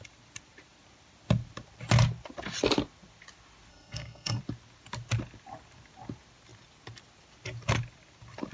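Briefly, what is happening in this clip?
Scattered small clicks and taps of metal tweezers and tiny plastic gears and parts being handled while a Sony EX999 cassette player's gear mechanism is taken apart for cleaning.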